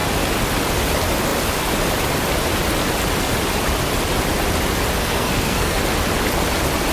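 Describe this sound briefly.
Steady waterfall noise: an even rushing hiss spread from deep to very high, unchanging in level.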